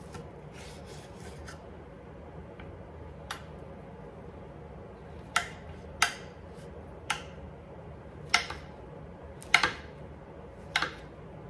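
A chef's knife slicing through summer sausage and striking a hard cutting board, a sharp click with each cut: a few faint ones at first, then about nine louder ones at an uneven pace of roughly one a second, the loudest near the end. A steady low hum runs underneath.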